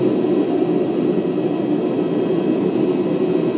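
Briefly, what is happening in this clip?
Propane furnace burner running with forced air from a hair dryer blowing into the burner tube.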